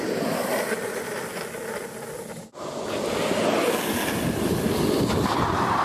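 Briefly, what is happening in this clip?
Longboard urethane wheels rolling and sliding on asphalt.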